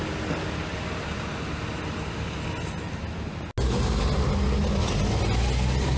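Muffled road traffic, then after a sudden cut about three and a half seconds in, a louder, steady low rumble of car engines that grows slightly.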